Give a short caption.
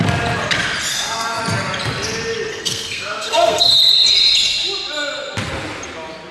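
A basketball being dribbled and bounced on a hardwood gym floor during a game, with players' voices calling out, all echoing in a large gym.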